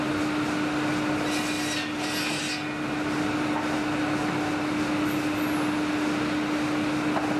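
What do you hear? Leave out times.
Drop saw trimmer running, its spinning circular saw blades and hydraulically driven line shaft giving a steady machine hum with one held tone.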